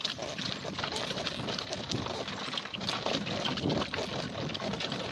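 Donkey cart rolling over a stony dirt road: the donkey's hooves clopping and the cart rattling and knocking in an uneven stream.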